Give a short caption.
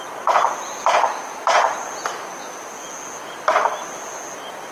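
Hammer blows on a felling wedge driven into the back cut to push the tree over, heard from a distance.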